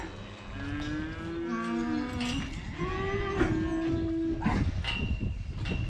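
Calves in a cattle race bawling: two long moos in the middle, the first wavering in pitch and the second held steady, with scattered knocks around them.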